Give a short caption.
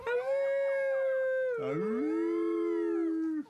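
People howling in long, held low notes while a three-week-old Chihuahua puppy howls along in short, high, rising-and-falling yowls.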